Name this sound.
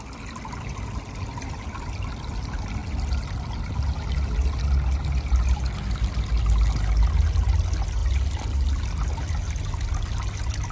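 water feature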